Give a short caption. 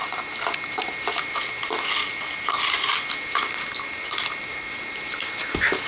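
A puppy chewing on and carrying a plastic dog bowl: irregular clacks, scrapes and crinkly crunching of teeth and the bowl's hard plastic.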